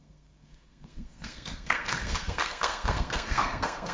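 A few people clapping, a quick irregular patter of hand claps that starts about a second in after a short quiet.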